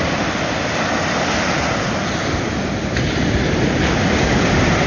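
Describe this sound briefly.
Atlantic surf breaking on a sandy beach.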